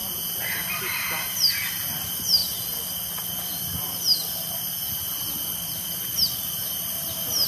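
Crested goshawk calling: five short, high whistled notes, each slurring downward, spaced a second or two apart.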